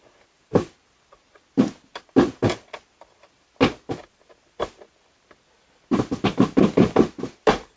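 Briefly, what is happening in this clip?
Knocks on a tabletop as cardboard jigsaw puzzle pieces are set down and pressed into place: a few scattered taps.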